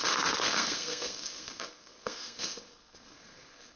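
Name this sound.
mailer bag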